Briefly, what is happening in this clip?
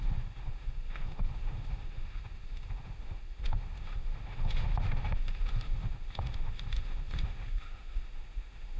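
Mountain bike rolling down a rocky, rooty dirt trail: a steady low rumble of wind on the microphone and trail vibration, with frequent irregular knocks and rattles as the wheels strike rocks and the bike shakes.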